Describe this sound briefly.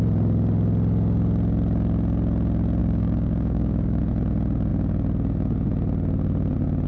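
Triumph Scrambler motorcycle engine running at low speed in slow traffic, recorded raw from the rider's position. Its note rises and falls several times with throttle and gear changes.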